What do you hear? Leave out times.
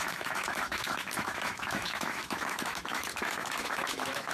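Audience applause.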